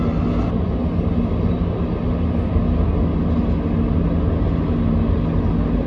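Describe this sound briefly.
Diesel engines of backhoe loaders running steadily as they dig and load dirt: a low, even drone with a steady hum.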